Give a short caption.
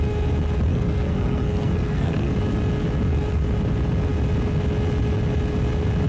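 Suzuki GSX-R600's inline-four engine pulling hard at high revs at over 220 km/h, its note held steady, with heavy wind roar on the microphone.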